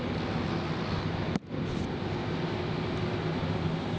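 Steady hum of factory machinery and ventilation on a production floor, with a few low steady tones in it. About one and a half seconds in there is a single sharp click with a brief dip in level.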